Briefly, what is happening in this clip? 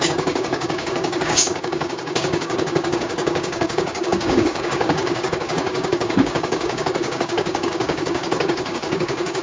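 CNY portable embroidery machine stitching a design, a fast steady needle clatter, on its test run after servicing. A few sharp clicks stand out.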